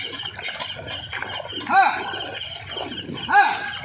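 A bullock-cart driver gives two short rising-and-falling calls, about a second and a half apart, to urge his bulls on through the water. Under them runs a steady high-pitched pulsing.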